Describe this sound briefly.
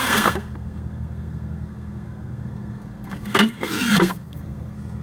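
Steady low hum with several bursts of rustling and scraping as metal food cans are handled and lifted off a store shelf.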